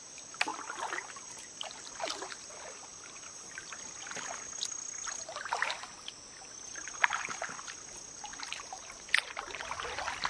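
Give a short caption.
Kayak paddling.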